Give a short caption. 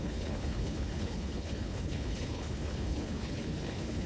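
Steady low engine drone, even throughout.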